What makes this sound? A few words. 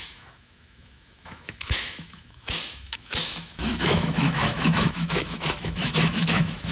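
hand saw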